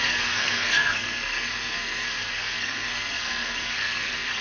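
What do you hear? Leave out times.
Hexagonal wire netting machine running with a steady, loud mechanical whine and hiss.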